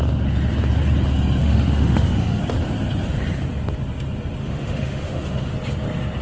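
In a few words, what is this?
SUV engine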